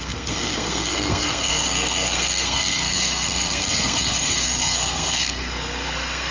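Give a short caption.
Electric angle grinder grinding down a weld seam on a steel tank.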